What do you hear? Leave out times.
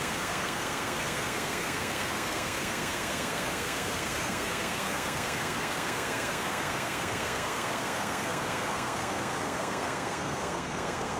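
Steady, loud wind rush and road noise over the microphone of the R300 track car at speed, with its engine note faint underneath.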